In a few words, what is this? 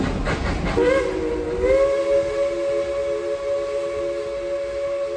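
steam whistle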